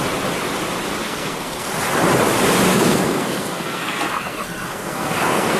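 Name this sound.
ocean waves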